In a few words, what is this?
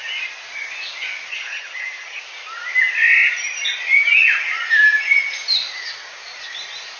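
bird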